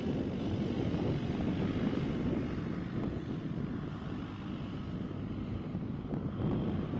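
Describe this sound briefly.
ATV engine running and revving as the quad drives across a sand dune, its pitch rising and falling with the throttle.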